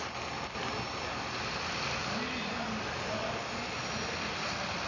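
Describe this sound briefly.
Engine of an older Ford pickup pull truck with twin upright exhaust stacks, running steadily and loudly while hooked to a pulling sled, with no revving.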